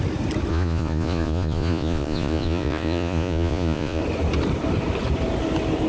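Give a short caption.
Road traffic: a motor vehicle passes close by over a steady low rumble.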